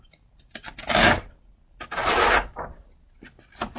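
A picture book's paper page being turned by hand: two rustling sweeps of paper about a second apart, then a few light taps near the end.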